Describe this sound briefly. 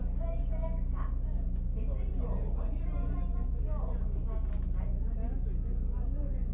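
A ferry's engine running with a steady low drone, and people's voices talking over it.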